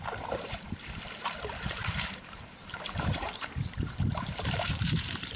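Shallow paddy water sloshing and splashing around a person's legs as she wades through it, in uneven steps that come faster in the second half.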